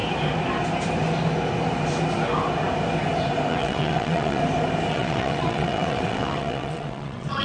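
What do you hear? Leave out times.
Taipei MRT Bannan line train running, heard from inside the passenger car.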